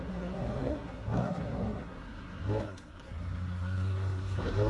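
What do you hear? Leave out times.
Land Rover Discovery TD5's five-cylinder turbodiesel revving up and down again and again as it crawls over mud and rock, with a few sharp knocks along the way.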